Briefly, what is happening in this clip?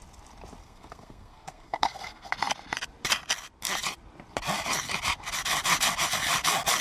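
Ivy hedge leaves and twigs rustling and scraping against a camera mounted on a running dog's back, with the dog's quick footfalls on the pavement.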